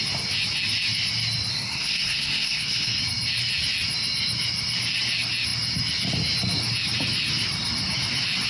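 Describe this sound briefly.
Steady chorus of night insects, crickets, trilling high and pulsing in rhythmic clusters.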